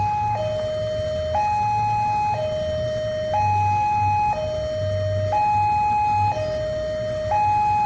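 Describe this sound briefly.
Level-crossing warning siren, newly installed, sounding as a train approaches.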